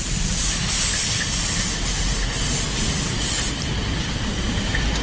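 Winson model Britannia live-steam locomotive hissing steam in several loud bursts, the hiss easing off about three and a half seconds in.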